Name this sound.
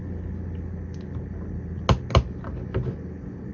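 circuit board handling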